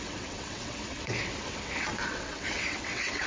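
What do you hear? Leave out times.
Vegetables stir-frying in sauce in a wok with a steady low sizzle.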